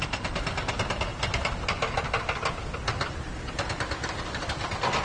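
Rapid, even ticking, about ten ticks a second, in two runs with a short break a little after the middle, over a steady low rumble.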